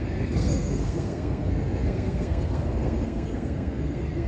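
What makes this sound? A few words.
freight train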